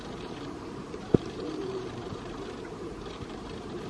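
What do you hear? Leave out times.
A key being worked in the lock of a heavy wooden door and the door being opened.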